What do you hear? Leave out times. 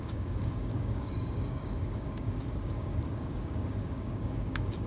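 Scattered sharp little clicks and taps, irregularly spaced, of a repair tool working the opened iPhone X as its flex cable connectors are disconnected one by one, over a steady low hum.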